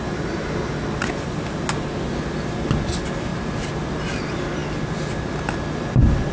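Steady faint hiss with a few light clicks, and one sharp low thump about six seconds in, from handling of the camera.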